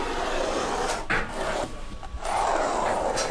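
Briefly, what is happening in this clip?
A leather hide being slid and rubbed across a worktable by hand, in two long scraping spells with a few sharp knocks.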